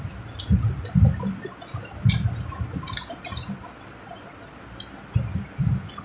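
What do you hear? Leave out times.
Several people eating fuchka (pani puri): quiet wet chewing and small crunches of the crisp shells, with soft clicks and drips as the shells are dipped in the spiced water. Irregular soft thumps come and go.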